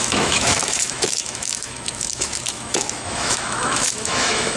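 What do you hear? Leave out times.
PVC shrink film on a book crackling and crinkling, with many irregular sharp ticks.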